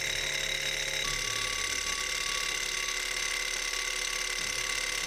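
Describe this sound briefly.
Small twin-cylinder model Stirling engine running, heated by an alcohol burner: a steady high-pitched mechanical whir.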